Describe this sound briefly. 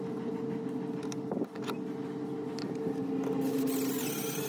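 Knife handle parts being handled on a wooden workbench: scattered light clicks and knocks of steel pins, a steel tang and wooden handle scales, over a steady background hum.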